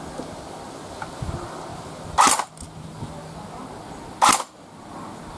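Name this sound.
airsoft gun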